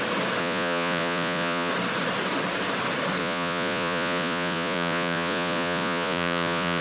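A steady, even hiss of background noise, with no distinct sounds rising out of it.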